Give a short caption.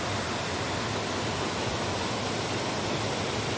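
Steady rush of a rocky forest stream tumbling over boulders in small cascades.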